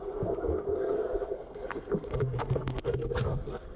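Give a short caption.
River water heard through a GoPro held underwater: a muffled gurgling rumble with scattered sharp clicks and knocks.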